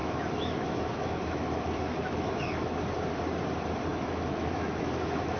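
Inside a broiler house of three-week-old broiler chickens: a loud, steady mechanical drone with a low hum, and a few faint high cheeps from the birds.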